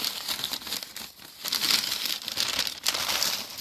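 Crumpled newspaper packing rustling and crinkling as hands dig through a plastic tote. It comes and goes unevenly, loudest about two seconds in.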